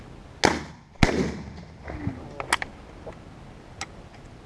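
Two shotgun shots in quick succession, about half a second apart, followed by a few much lighter clicks.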